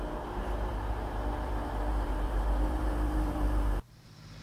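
Train at a station platform: a steady low rumble with a steady hum over it. It cuts off suddenly about four seconds in, and a quieter, different background sound follows.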